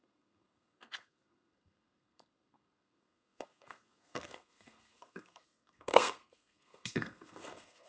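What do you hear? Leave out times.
Trading-card pack wrappers being torn open and crinkled by hand.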